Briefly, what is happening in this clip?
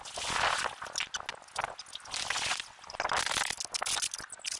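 Trowel scraping and crunching through a semi-dry sand-cement mortar bed as it is spread out, in irregular short strokes.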